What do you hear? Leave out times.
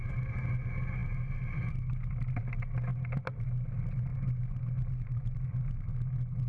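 Steady low rumble of a Scott 50 dual-suspension mountain bike riding on a concrete path, its rear tyre rolling, picked up by a GoPro mounted on the bike, with scattered clicks and rattles.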